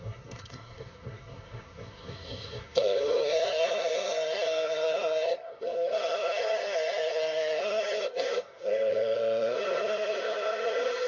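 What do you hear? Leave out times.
A narrow-gauge Baldwin Mikado steam locomotive sounds its multi-tone steam whistle for the grade crossing.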